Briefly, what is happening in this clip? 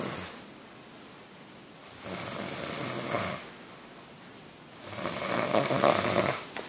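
A sleeping person snoring.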